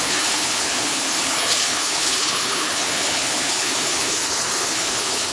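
Hand-held hair dryer with a concentrator nozzle blowing steadily during a straight blow-dry. The sound fades away near the end.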